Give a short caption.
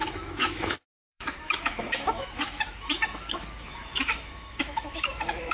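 A flock of helmeted guinea fowl and chickens clucking and chattering in many short calls.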